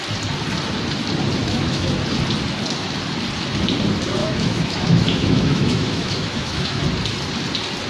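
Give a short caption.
Steady heavy rain falling on a flooded yard, with sharp close drip ticks on the window louvres and a low rumble underneath.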